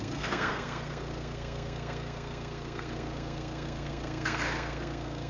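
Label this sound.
vehicle engine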